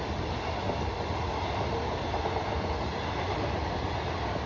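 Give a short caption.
Express train coaches rumbling and clattering steadily along the track.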